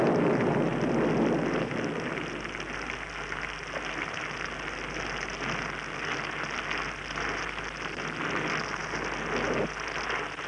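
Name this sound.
rain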